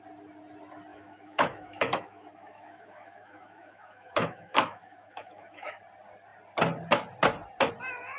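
A toddler slapping her palms on a large clear plastic water jug lying on its side, drumming on it: about nine sharp slaps in uneven clusters of two to four.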